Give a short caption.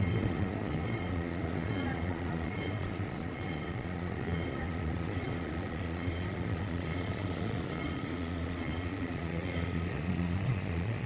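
Level-crossing bell ringing over and over in a steady rhythm while the crossing's barrier arms lower and close.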